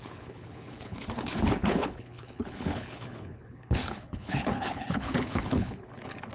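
Packaging being handled during unboxing: irregular rustling and scraping with several knocks, one sharp knock about three and a half seconds in.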